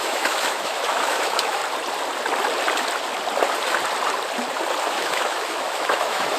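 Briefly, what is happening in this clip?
Flowing stream: a steady rush of running water that starts and stops abruptly.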